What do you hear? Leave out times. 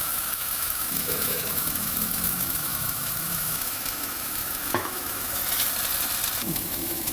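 Breaded vegetable nuggets sizzling steadily in a hot non-stick frying pan greased with canola spray oil, a wooden spatula moving them about.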